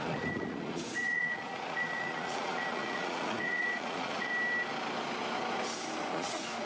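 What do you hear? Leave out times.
Diesel engine of a KME Severe Service Predator fire engine running as the rig moves off, with short hisses of air from its brakes throughout.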